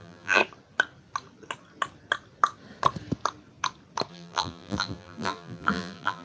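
A steady run of short, sharp clicks, about three a second, becoming less even about halfway through.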